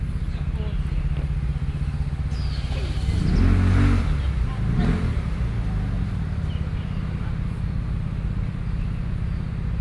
大直里, Taipei City - small Park
Traffic Sound, Birdsong, Community-based small park, Sunny weather
Please turn up the volume
Binaural recordings, Zoom H4n+ Soundman OKM II